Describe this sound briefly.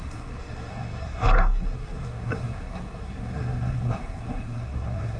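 Car engine idling steadily, a low rumble.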